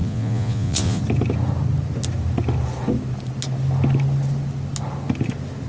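Clear acrylic stamp block tapping on an ink pad and on cardstock while the stamp is inked and pressed down: sharp light clicks about every second and a bit, with softer taps between. A steady low hum runs under them.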